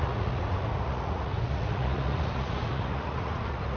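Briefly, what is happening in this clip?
Old John Deere combines running while harvesting: a steady diesel engine hum with the rush of the threshing machinery.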